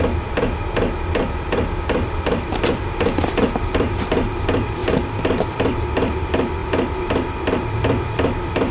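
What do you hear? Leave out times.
Chinese diesel heater in its glow-plug start-up cycle.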